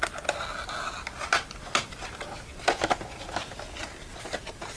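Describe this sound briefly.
Small paperboard product box being opened by hand: soft scraping and rubbing of the cardboard with an irregular string of sharp taps and clicks.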